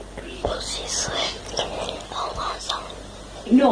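A young child whispering close to the microphone, with one sharp handling click a little over half a second in; a voiced sound begins near the end.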